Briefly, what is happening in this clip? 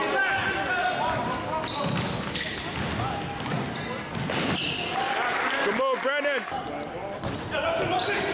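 Live basketball game in a gym: a basketball dribbled on the hardwood court, short squeaks from players' shoes and chatter and shouts from players and spectators.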